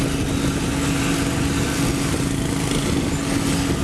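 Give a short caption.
Diesel engines of a Sumitomo HA60C asphalt paver and a tipping dump truck running steadily, a constant hum holding one strong, unchanging pitch.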